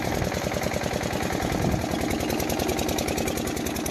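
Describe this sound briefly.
A small engine running steadily, broken by two abrupt cuts.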